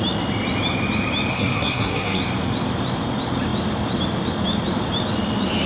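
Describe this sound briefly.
Outdoor evening ambience.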